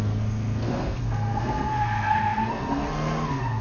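SEAT 1430's four-cylinder engine running hard, heard from inside the car, its note dipping and changing pitch about a second in. The tyres squeal for about two and a half seconds as the car is pushed through a corner, the squeal bending up in pitch just before it stops.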